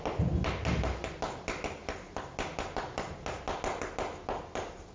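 Chalk writing on a chalkboard: a quick run of sharp taps and short scrapes, about five a second, as a word is written stroke by stroke, with a few duller knocks in the first second.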